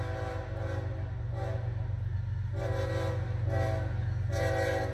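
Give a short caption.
Diesel freight locomotive's horn sounding for a grade crossing.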